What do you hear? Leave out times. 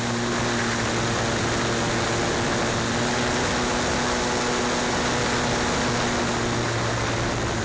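Loud rush of air over an onboard keychain camera on a slope-soaring RC glider in flight.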